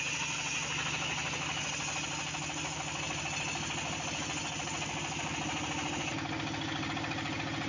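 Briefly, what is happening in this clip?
Band sawmill running steadily, its drive and band blade humming.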